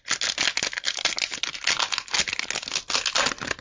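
Plastic foil wrapper of a hockey card pack crinkling and crackling in the hands as it is torn open, a dense run of crackles that is loudest near the end.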